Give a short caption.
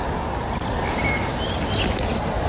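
Small birds chirping and calling over steady low background noise, with a few sharp clicks.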